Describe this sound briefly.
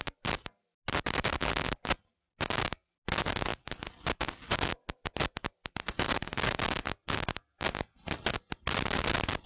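Harsh, hissing noise with no tone in it, cutting in and out abruptly many times, with short gaps of dead silence between the bursts: a broken, dropping-out audio feed.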